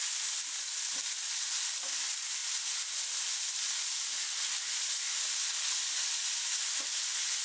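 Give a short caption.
Udon noodles frying in butter or margarine in a non-stick frying pan, sizzling steadily, while a wooden spoon stirs them.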